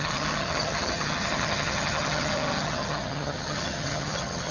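Farm tractor diesel engine running steadily while the tractor pulls a tipping trolley through soft earth.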